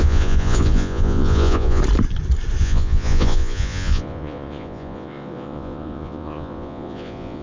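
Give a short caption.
BMX bike tyres rolling fast over rough concrete, a loud rumble full of small knocks with wind on the microphone.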